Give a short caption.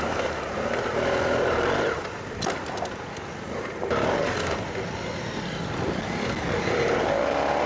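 BMW F 800 GS parallel-twin engine running under way off-road, its revs rising and falling with the throttle.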